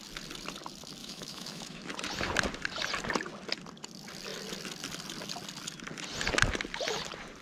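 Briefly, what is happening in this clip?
Water splashing and trickling right beside a float tube while a hooked trout is played on a fly line.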